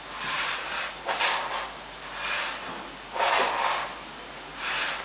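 Pages of a large hardcover art book being handled and turned: a run of soft paper swishes about once a second, with one sharp crisp tick about three and a half seconds in.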